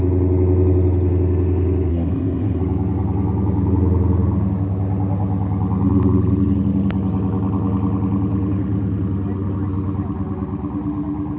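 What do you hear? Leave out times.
A car engine idling steadily.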